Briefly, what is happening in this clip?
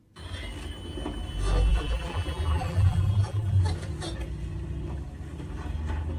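A brief knock.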